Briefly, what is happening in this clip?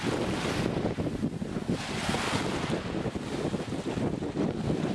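Wind buffeting the microphone over the wash of waves aboard a sailboat under way in a fresh breeze.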